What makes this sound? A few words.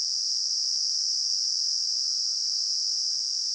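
cicada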